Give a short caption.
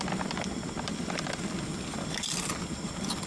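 Camp-stove cooking: a run of light rustling clicks as shredded cheese is shaken from a bag onto a tortilla in a cast iron pan.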